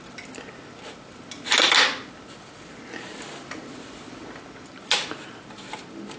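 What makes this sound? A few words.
ratchet wrench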